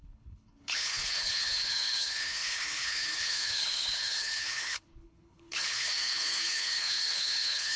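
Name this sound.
cordless drill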